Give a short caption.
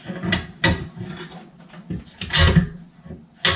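Small assembly hardware being handled and fitted into the control frame: a screw being fed through the back plate, making a string of irregular light clicks and knocks.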